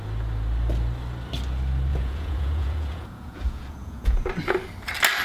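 Truck engine idling with a steady low rumble, which stops about three seconds in; then a few thumps and a clattering rattle as a plastic bucket's wire handle knocks about and the bucket is set down.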